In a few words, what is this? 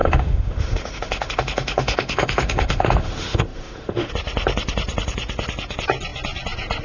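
coloring on paper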